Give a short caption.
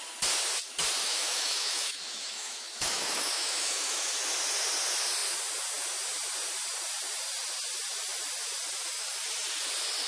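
Sandblasting nozzle blasting abrasive grit against a boat's underwater hull to strip it: a loud, steady hiss of compressed air and sand.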